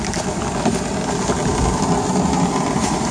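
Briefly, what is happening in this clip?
Velobike Veleco Faster electric mobility scooter rolling slowly forward, its left rear wheel scraping because a broken chassis weld has left the wheel out of line.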